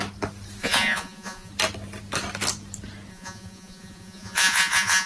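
A setting brush tapping and clicking against a compact powder palette: a few scattered light taps, then a quick run of about six sharper taps near the end.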